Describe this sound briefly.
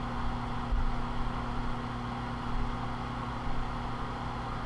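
A steady low mechanical hum with a rushing noise, like a motor or fan running, with a few dull low bumps.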